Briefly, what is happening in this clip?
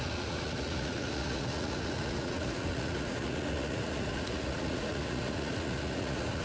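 Heating and cooling system running just after start-up: a loud, steady rush of fan-driven air with no change in pitch.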